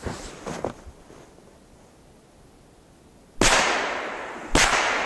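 A two-bang Tropic firecracker lying on snow goes off: two sharp bangs about a second apart, each with a short echoing tail.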